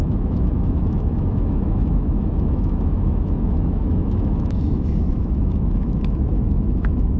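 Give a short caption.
Car driving along a paved road, heard from inside the cabin: a steady low rumble of engine and tyre noise.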